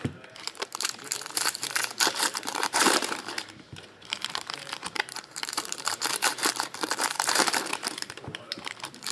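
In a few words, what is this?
foil wrapper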